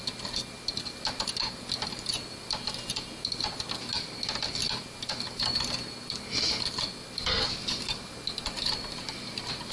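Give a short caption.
Light irregular clicking as the latches of a Brother 930 knitting machine's latch needles are flipped open, one after another, with a hand tool run along the hooks.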